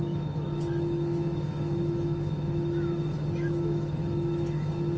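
Airbus A320-214's CFM56 turbofan engines idling, heard inside the cabin as a steady drone with a humming tone that dips briefly every second or so.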